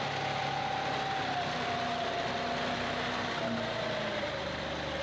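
John Deere 2038R compact tractor's diesel engine running as the tractor creeps forward. A thin whine slowly falls in pitch over the engine sound.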